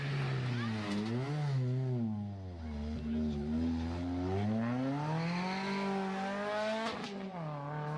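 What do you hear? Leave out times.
Rally car engine revving up and down over and over as the car slides and spins on tarmac, with tyres squealing at times.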